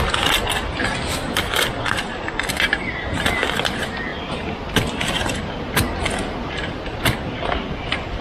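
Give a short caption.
Short-handled spade digging into soil: the metal blade chops and scrapes into the earth in irregular strokes, one after another, with loose dirt being scraped out.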